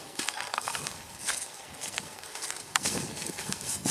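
Footsteps on grass and dry earth: irregular soft steps with a few sharper clicks.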